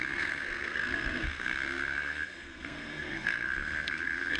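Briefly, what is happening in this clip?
KTM 350 SX-F single-cylinder four-stroke motocross engine revving up and down again and again as it is raced.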